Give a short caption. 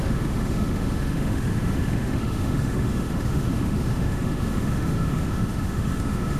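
Helicopter in flight heard from inside the cabin: a steady, dense rotor and engine rumble with a thin high whine held above it.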